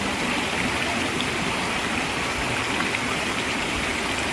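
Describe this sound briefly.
Mountain trout stream running steadily, an even rush of water with no breaks.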